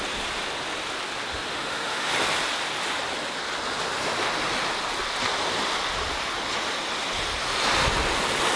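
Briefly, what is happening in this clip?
Small ocean waves breaking and washing up on a sandy beach.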